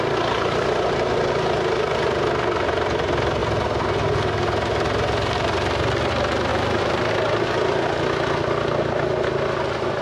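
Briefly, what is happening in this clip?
Bruks 1006 ST truck-mounted wood chipper running steadily under load, its separate 720 hp engine and the chipping making a loud continuous rush.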